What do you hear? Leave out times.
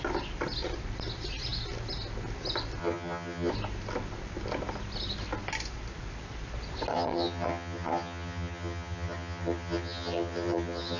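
Small birds chirping in short repeated notes throughout, with scattered clicks and knocks of a Torx screwdriver working screws out of an air compressor's plastic motor cover.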